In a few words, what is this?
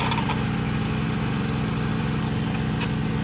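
miter saw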